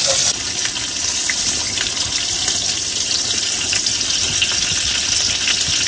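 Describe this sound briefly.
Burger patties sizzling in hot grease in a cast iron chicken fryer on a propane camp stove.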